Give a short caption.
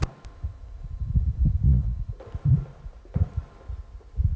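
Irregular low thumps and bumps, the handling noise of a handheld microphone being carried.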